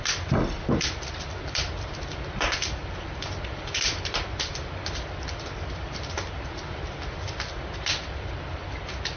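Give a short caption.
Wood fire crackling: irregular sharp pops and snaps over a low steady rumble.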